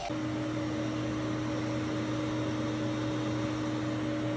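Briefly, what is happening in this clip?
Laser engraving machine running with its fans: a steady mechanical hum with a low drone.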